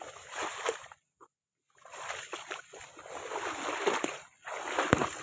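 Footsteps wading through shallow floodwater and tall wet grass: splashing and rustling vegetation, with one sharp click about five seconds in. The sound drops out for under a second just after the start.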